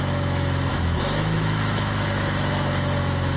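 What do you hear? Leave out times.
Riding lawn tractor's small gasoline engine running steadily, driving a rototiller attachment that is digging into a crushed-gravel driveway.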